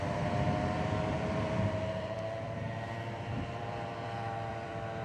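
Paramotor's backpack engine and propeller droning steadily in flight overhead, its pitch easing slightly lower.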